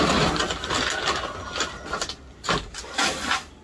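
Dry shredded beet pulp and its feed bag rustling as hands and a plastic scoop dig into the bag. Past halfway it turns quieter, with a few short knocks of the scoop.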